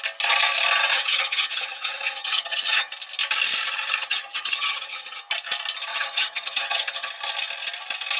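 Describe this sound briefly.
Hand scraper scraping old gooey tar sealer off the inner steel panel of a 1974 Ford F250 door: an uneven, scratchy scraping in short strokes with small clicks, swelling and easing as the blade works.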